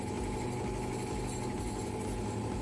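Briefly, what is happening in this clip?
Pillar drill press running with a steady motor hum.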